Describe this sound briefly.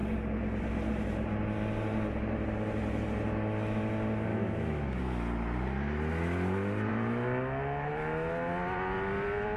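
Kawasaki Ninja ZX-10R inline-four running through an SC-Project CRT slip-on exhaust.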